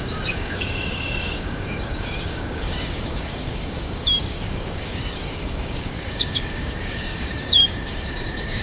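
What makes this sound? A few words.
birds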